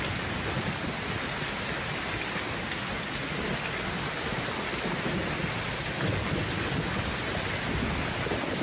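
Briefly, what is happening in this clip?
Steady rain with repeated low rolls of thunder.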